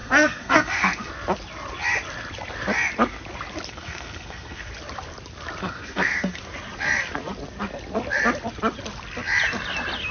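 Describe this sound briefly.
A flock of domestic ducks quacking over and over, short calls from several birds overlapping.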